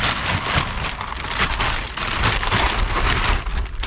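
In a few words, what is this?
pouring compost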